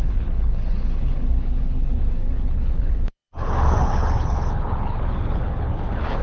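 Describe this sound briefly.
Road noise of a car driving: a steady low rumble inside the cabin.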